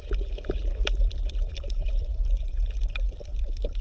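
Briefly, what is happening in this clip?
Water bubbling, with many small scattered pops over a steady low hum.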